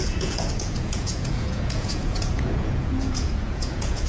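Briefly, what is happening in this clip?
Light, irregular clicking and tapping of an Indian ringneck parakeet's claws on a hard tabletop as it walks about, faint and scattered with no steady rhythm.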